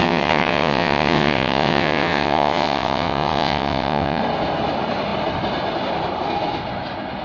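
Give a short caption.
Passenger train of red Indian Railways coaches running through a station at speed: steady rumble and clatter of wheels on rail, with a few louder swells as coaches pass.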